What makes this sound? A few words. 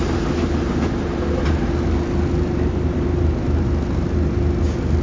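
bus engine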